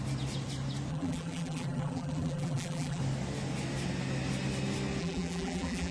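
A steady low motor hum that fades out about five seconds in, over a background noise haze with a few faint clicks.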